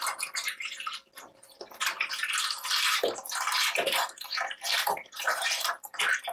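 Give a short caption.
Milk pouring from a carton into a stainless steel pot.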